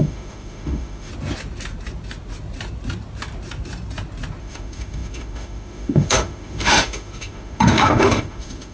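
Handling sounds with no drill motor running: faint light clicks, then several louder scrapes and knocks in the second half as a sheet of aluminium is laid and shifted on the pillar drill's metal table.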